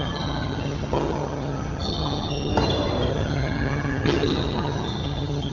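Tennis ball being struck by rackets and bouncing on a hard court during a rally: a few sharp pops, about one every one to three seconds, each echoing in a large hall, with short high squeaks in between.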